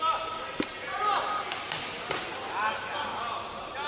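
A few sharp thumps of gloved punches and padded kicks landing in a kickboxing bout, the loudest a little under a second in, with shouting voices around the mat throughout.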